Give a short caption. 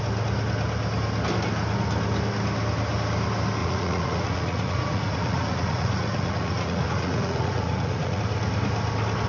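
Diesel engines of Hitachi and Kobelco hydraulic excavators running as they dig soil: a steady low engine drone, with a higher tone that comes and goes and a few faint clanks.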